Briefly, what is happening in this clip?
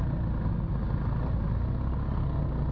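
BMW R1200 GS Adventure's boxer-twin engine running as the bike rides a dirt trail, with a heavy low rumble throughout. The engine's pitch drifts up and down as the throttle changes.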